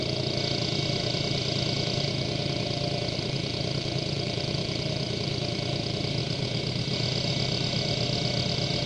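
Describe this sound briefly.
Seagate ST9145AG 145 MB hard drive (1994, two platters, four heads) seeking continuously under the hdmotion test: its heads chatter back and forth in a fast, buzzing rhythm over a steady high spindle whine.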